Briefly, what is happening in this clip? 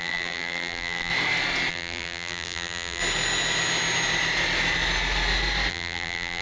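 Tineco Pure One S12 cordless stick vacuum running on carpet: a steady high-pitched motor whine over the rush of suction as the powered brush head picks up porridge oats and sawdust. In auto mode the suction steps up as it senses the heavy dirt.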